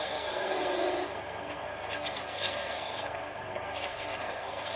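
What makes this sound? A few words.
wood lathe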